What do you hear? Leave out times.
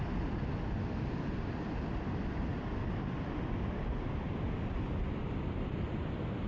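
Steady rush of a flowing river with wind buffeting the microphone.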